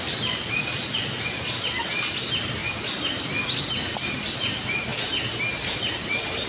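A bird calling over and over, short notes that drop in pitch, a few each second, against faint forest background. A few soft crunches of footsteps on dry leaf litter come in the second half.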